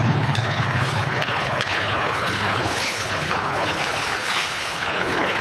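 Ice hockey play in an arena: skates scraping and carving on the ice and a few sharp stick-on-puck clicks over a steady hall noise.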